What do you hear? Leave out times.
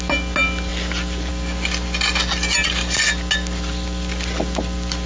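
Bricklaying.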